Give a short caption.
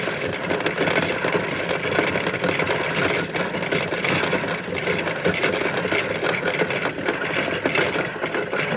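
Washmatic toy washing machine running, its small motor whirring steadily while the drum turns with a wooden Jenga block clattering inside.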